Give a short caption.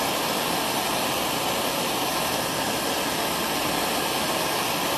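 Bernzomatic MAP-gas hand torch burning with a steady hiss as it heats a shrink-fit tool holder.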